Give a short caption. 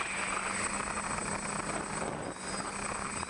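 Electric motors and propellers of a TBS Discovery quadcopter, heard through its onboard camera: a steady buzzing hum whose pitch shifts up and down a few times with the throttle, under a rushing air noise that swells and fades several times.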